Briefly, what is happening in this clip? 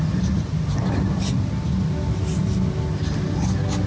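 Fine-tipped ink pen scratching on sketchbook paper in short, irregular strokes as a drawing is inked, over a steady low hum.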